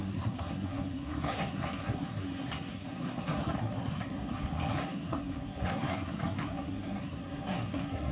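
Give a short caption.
Komatsu PC210LC hydraulic excavator's six-cylinder diesel engine running steadily under working load while the steel bucket scrapes into a slope of soil and rock, with repeated knocks and clatter of stones and earth.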